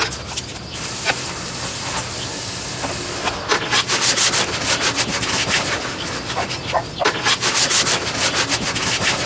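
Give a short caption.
Gloved hands mixing damp refractory mix of sand, perlite, cement and bentonite clay in a plastic mixing tub, with irregular scraping and gritty crunching as water is worked in to hydrate the clay.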